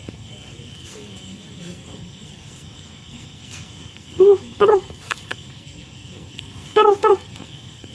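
Small puppy giving short, high-pitched yaps in two quick pairs, about four and a half seconds in and again two and a half seconds later.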